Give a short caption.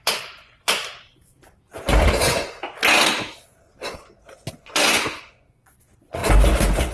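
Motorcycle being kick-started over and over.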